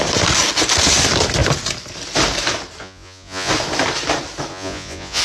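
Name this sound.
paper wrapper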